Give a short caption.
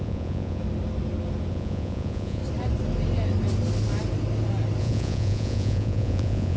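Steady hum of a Wright Gemini 2 double-decker bus's engine heard from the upper deck.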